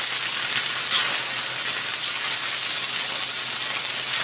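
Stir-fried noodles, chicken and vegetables sizzling in a hot nonstick skillet while being tossed with a silicone spatula: a steady hiss. The burner has just been switched off and the pan is still sizzling on its stored heat.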